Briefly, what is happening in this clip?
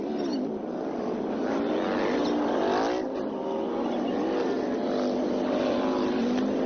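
A procession of cruiser motorcycles riding past one after another, several engines overlapping, their pitch rising and falling as the riders accelerate and ease off.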